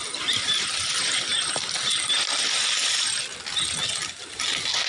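Grass and plant stems rustling and crackling against a handheld phone as it is moved, with scattered small clicks. The sound swells about halfway through and again near the end.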